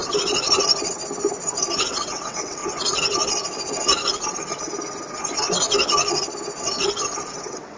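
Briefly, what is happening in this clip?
A sharpening stone on a guided sharpening system is drawn in repeated rasping strokes along the edge of an M390 steel chef's knife, grinding the bevel.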